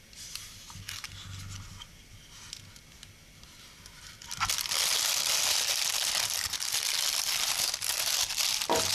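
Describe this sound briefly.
Thin clear plastic bag crinkling loudly as a battery charger is slid out of it.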